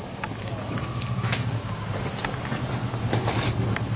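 Cicadas droning steadily at a high pitch, with a few faint ticks scattered over the top.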